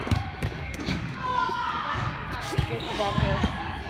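Volleyballs bouncing and being hit in a gym, a string of irregular sharp thuds, with voices in the background.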